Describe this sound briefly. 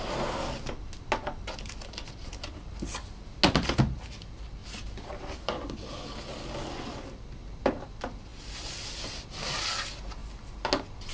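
A bone folder rubbing and scraping along the cover and spine joint of a freshly rebound hardcover book, under hand pressure. Scattered clicks and knocks on the boards break the rubbing.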